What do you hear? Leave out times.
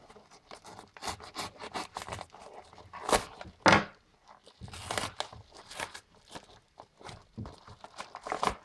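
A blade slitting and tearing open a padded paper mailer: irregular scraping, ripping and crinkling of the paper.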